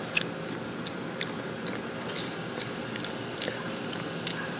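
A few faint clicks over a quiet background, then near the end the Toyota 4Runner's engine suddenly cranks and starts, set off by the remote start on the key fob.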